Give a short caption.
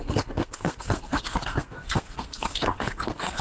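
Crushed, frosty ice being scraped with a spoon in a plastic bowl and crunched and chewed close to the microphone.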